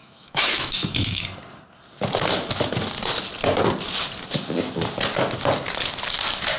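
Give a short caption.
Plastic shrink-wrap being torn and crinkled by hand off sealed football trading-card hobby boxes as they are unwrapped and opened. It goes in an irregular run of sharp crackles and rips with a few short pauses.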